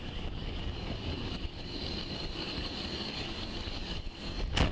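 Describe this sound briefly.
Historic train running through a tunnel, heard from an open carriage window: a steady high-pitched wheel squeal over the rumble of the run.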